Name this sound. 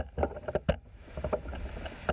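kayak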